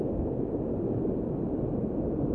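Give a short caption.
Waterfall rushing: a steady, dense roar of falling water, heaviest in the low range and unchanging throughout.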